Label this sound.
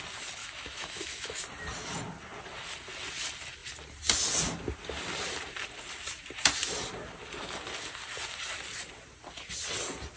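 gym chalk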